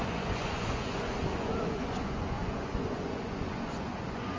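Beach ambience: wind rumbling on the microphone over a steady wash of surf.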